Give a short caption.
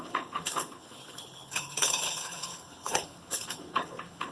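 Irregular metallic clicks and clanks of hand work on a Ford 1220 tractor's front axle and drive shaft, with metal parts and tools knocking together.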